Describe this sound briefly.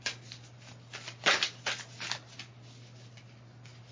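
A deck of tarot cards being shuffled and handled by hand: quick papery snaps and riffles in short bursts.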